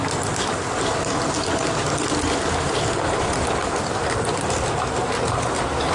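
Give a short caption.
LGB G-scale model train rolling past, its coaches' metal wheels clicking quickly and irregularly over the track joints above a steady low rumble of running.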